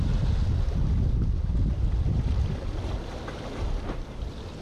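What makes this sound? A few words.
wind and waves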